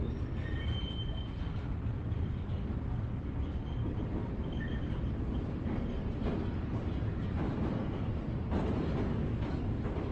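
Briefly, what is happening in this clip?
Freight train of tank wagons rolling past close by: a steady rumble of steel wheels on rail, with scattered clacks as the wheels cross rail joints and short, high wheel squeals.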